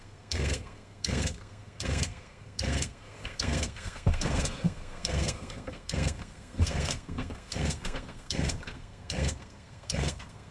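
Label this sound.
water pump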